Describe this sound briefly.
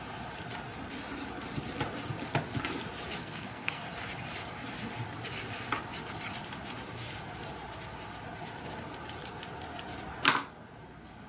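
Small handling noises of hand work on a nylon collar: light scratching and clicking as a pointed awl is worked through a rivet hole among metal rivet posts, over a steady faint hiss.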